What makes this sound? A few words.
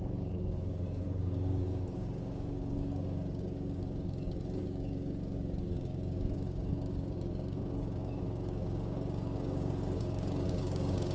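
lawn mower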